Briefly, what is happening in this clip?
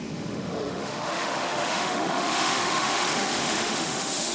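Dassault Super Étendard jet fighter's engine on a carrier flight deck.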